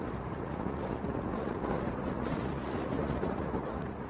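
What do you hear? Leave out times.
Riding on a Honda Click 125 scooter: heavy wind rumble on the microphone over the scooter's engine and road noise, loud and steady throughout.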